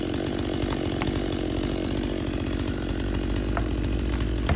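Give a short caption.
Chainsaw at full throttle making a felling cut through a large tree trunk. Its pitch drops and wavers under load.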